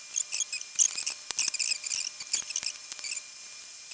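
Quick, irregular small metallic clicks and taps as a small hand tool works the screws of a laptop's copper heatsink during reassembly. The clicks stop about three and a half seconds in.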